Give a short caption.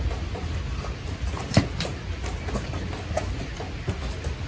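Split firewood knocking and clunking as it is handled: four louder wooden knocks at irregular intervals, with fainter ticks between them, over a low steady rumble.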